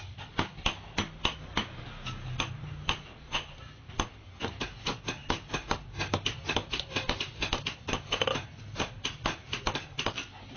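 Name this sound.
forging hammer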